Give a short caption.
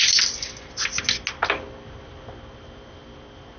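Hands handling a new electric guitar string and its paper packet during restringing.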